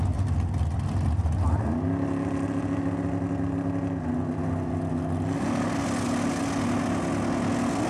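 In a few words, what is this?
race car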